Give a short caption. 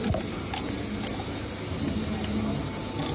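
Hand ratchet working a socket on the catalytic converter's mounting nuts: scattered light clicks.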